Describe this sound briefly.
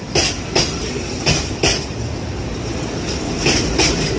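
Izuhakone Railway 7000 series electric train rolling past, its wheels going clickety-clack over a rail joint.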